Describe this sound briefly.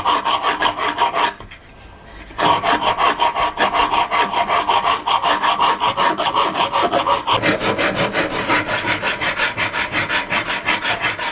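A flat hand sanding stick rubbed in quick back-and-forth strokes along the wooden stringers of a model boat hull, fairing them to the line of the bulkheads.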